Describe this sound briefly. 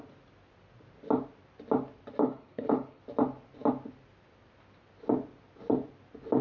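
Kitchen knife dicing an onion on a cutting board.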